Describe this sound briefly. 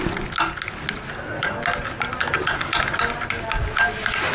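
Egg yolks being beaten by hand with a utensil in a plate.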